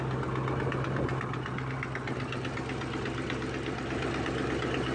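1984 Chevy C10's 305 small-block V8 idling shortly after a cold start, with a rapid, even ticking over a steady low hum. The owner puts the ticking down to a bad exhaust manifold leak.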